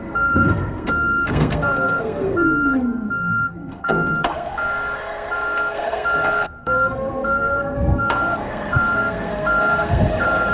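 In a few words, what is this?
forklift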